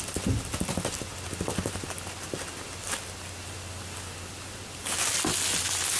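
Cat teaser toy being jiggled on the floor: faint scattered light taps about half a second in, then quiet, then a stretch of rustling and tapping near the end.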